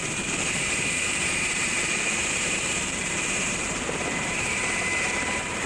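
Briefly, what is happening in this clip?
Helicopter engines and rotor heard from the open cabin door: a loud, steady din with a high whine.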